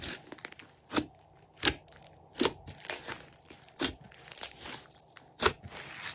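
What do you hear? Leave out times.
Thick pink and yellow slime being folded, pressed and squeezed by hand, giving irregular sticky clicks, pops and crackles.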